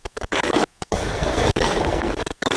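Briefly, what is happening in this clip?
Steady rushing of river water.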